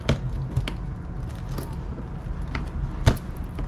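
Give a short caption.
Fabric and packaging being handled during an unboxing, rustling and shifting, with irregular sharp clicks and knocks over a steady low hum.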